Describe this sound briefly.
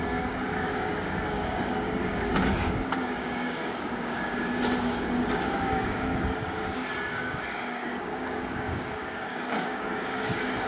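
Volvo crawler excavator's diesel engine running steadily as the bucket digs into a rock face, with a few sharp knocks of steel on rock.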